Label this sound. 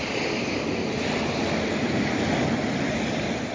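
ocean waves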